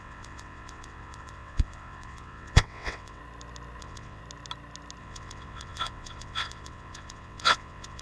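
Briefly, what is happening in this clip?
Underwater sound picked up through a GoPro housing on the sea floor.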